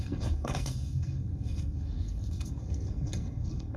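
Lexan window pane and its frame being handled and pushed into place, giving scattered clicks and knocks, with one sharp knock early on, over a low steady hum.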